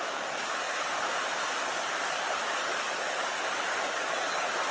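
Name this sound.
creek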